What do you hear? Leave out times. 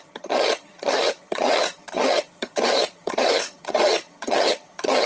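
Mundial chef's knife pulled again and again through the medium ceramic wheel of a MinoSharp Plus 3 water-fed sharpener.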